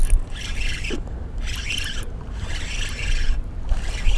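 Rhythmic rasping rubs, about one a second, over a low rumble: handling noise on a chest-mounted camera's microphone while a bass is reeled in and landed from the bank.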